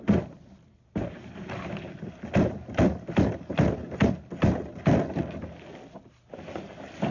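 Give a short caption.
A series of hard knocks and thumps.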